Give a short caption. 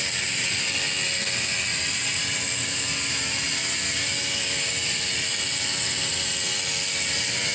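Miniature one-cylinder, single-acting steam engine driving a small model railroad speeder running steadily around its track, with a steady high hiss.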